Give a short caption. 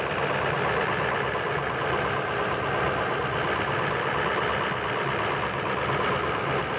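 2003 Ford F250's 6.0-litre Power Stroke V8 turbo diesel idling steadily with a rapid, even diesel clatter, heard close with the hood open.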